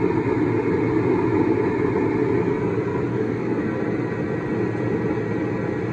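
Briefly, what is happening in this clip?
Gas furnace lighting off.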